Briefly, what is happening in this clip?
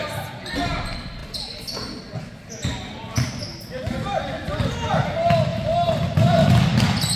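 Basketball game sounds in a gym: a ball bouncing on the hardwood floor and sneakers squeaking in short chirps. Indistinct voices from players and spectators run throughout.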